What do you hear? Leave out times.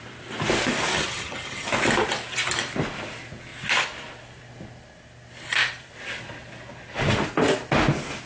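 Cardboard box flaps and packaging rustling as a white plastic floodlight fixture is lifted out and handled, with scattered clicks and knocks.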